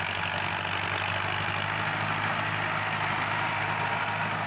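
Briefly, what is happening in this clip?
Ford 6640 tractor's diesel engine working as its front blade pushes soil, with a loud, fierce exhaust note from its upright stack.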